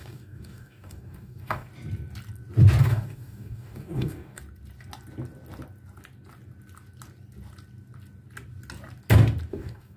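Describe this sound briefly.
Boiled potato dumplings being tossed in oil and spices in a bowl with a spatula: soft wet squelches and scattered light clicks of the spatula on the bowl.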